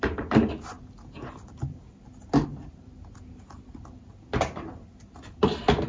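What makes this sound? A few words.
pet carrier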